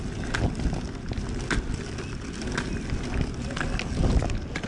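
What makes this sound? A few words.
footsteps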